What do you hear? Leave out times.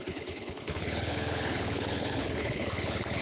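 Motorcycle engine running at low revs with an even beat.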